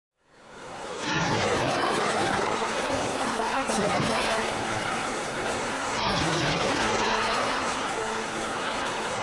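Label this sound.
ocean waves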